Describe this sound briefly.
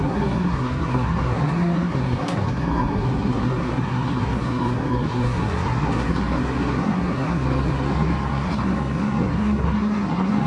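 A 2000 NovaBus LFS city bus's engine running steadily, heard from inside the bus, with a few faint rattles.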